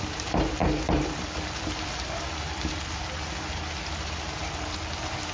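Spice paste frying in oil in a metal kadai, a soft steady sizzle, with three sharp knocks in quick succession about half a second in. The sound cuts off suddenly near the end.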